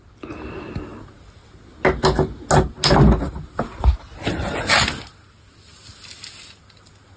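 A quick run of sharp clicks, knocks and rustling, as of things being handled and moved about, loudest from about one and a half to four and a half seconds in.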